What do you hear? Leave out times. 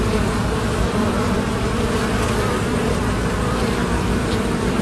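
Honeybees buzzing steadily at a hive entrance: the hum of many bees' wings as foragers fly in and out.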